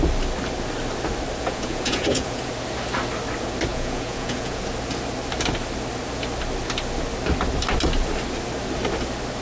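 Irregular small metallic clicks and taps as fingers work a spring onto a record player's mechanism, with the loudest pair about seven and a half seconds in, over a steady low hum.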